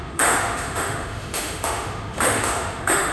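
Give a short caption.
Table tennis rally: the ball clicking off paddles and the table in a steady run of sharp hits, back and forth.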